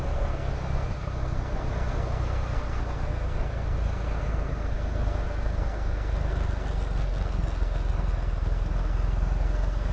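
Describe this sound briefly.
KTM 390 Adventure's single-cylinder engine running while the bike is ridden.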